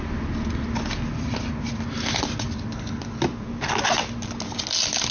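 Trading cards being handled, a few light clicks and slides, then a pack wrapper crinkling from about four seconds in.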